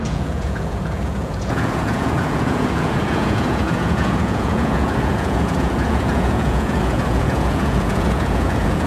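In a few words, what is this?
diesel locomotive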